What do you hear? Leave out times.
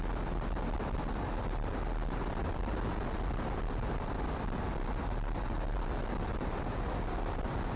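Loud, steady wind noise buffeting the camera's microphone, the rush of air past a hang glider in flight.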